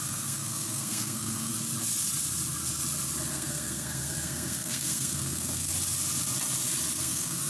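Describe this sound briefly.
Burger patties sizzling and crackling on the grates of a Pit Boss pellet grill, with a steady low hum underneath.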